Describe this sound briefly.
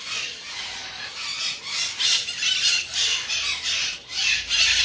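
Birds chirping and squawking in the background in patches of high-pitched calls.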